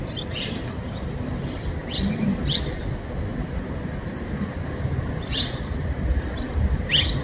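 Small birds chirping: short, high chirps scattered irregularly, the loudest two in the second half, over a steady low background rumble.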